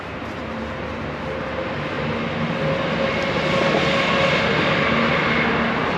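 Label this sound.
vehicle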